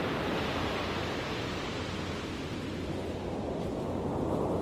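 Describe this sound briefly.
Ocean surf washing in with wind blowing across the microphone.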